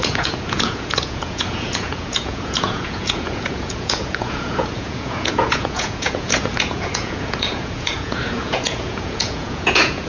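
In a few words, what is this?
toy bottle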